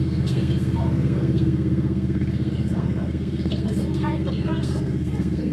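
An engine running at a steady speed nearby, a low, even drone. Faint voices are heard in the background.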